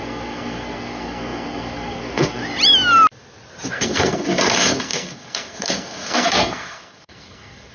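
Cats calling: a short meow sliding down in pitch about three seconds in, then a few seconds of loud, harsh cat cries.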